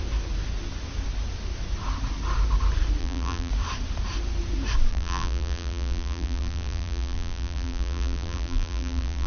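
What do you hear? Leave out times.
Pencil drawing on a paper sketch pad: short scratching strokes in runs with pauses between, over a low steady rumble.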